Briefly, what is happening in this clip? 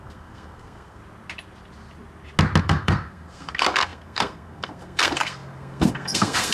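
Knocking on a door: groups of quick knocks, about four or five at a time, repeated several times with pauses between.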